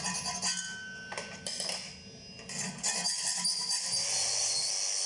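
Hand tools scraping and rubbing on a thin aluminium chain guard as cut-out letters are worked by hand, in irregular strokes with a brief lull partway through.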